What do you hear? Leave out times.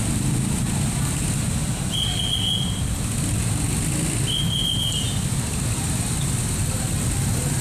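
Idling motorcycles and road traffic, a steady low rumble, with four short high-pitched tones spread through it.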